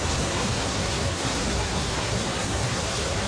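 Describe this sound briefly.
Waterfall and the rocky stream below it rushing.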